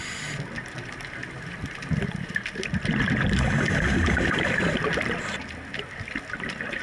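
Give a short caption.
Scuba regulator breathing underwater.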